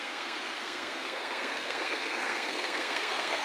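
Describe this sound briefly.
Water of a rocky waterfall cascading and splashing over stone ledges: a steady rush that jumps abruptly louder or softer several times.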